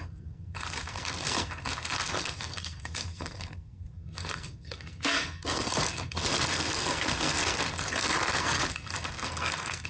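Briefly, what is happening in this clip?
Plastic packaging bag crinkling and rustling as a metal mounting bracket is unwrapped by hand, with cardboard box handling and a few sharp knocks along the way.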